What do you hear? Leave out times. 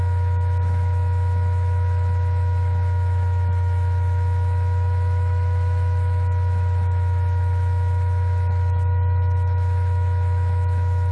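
Laptop cooling fan running steadily, picked up by the laptop's built-in microphone: a constant low hum with several faint steady whining tones above it.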